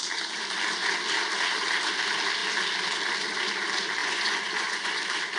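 An audience applauding steadily to welcome a speaker to the lectern.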